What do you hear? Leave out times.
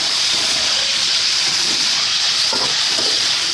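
Kangkong (water spinach) sautéing in a metal pan: a steady sizzle, while a metal spatula stirs and turns the stems with frequent short scrapes and clinks against the pan.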